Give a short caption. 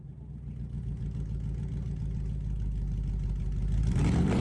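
Audi R8's 4.2-litre V8 breathing through an AWE Track exhaust, running on a cold engine.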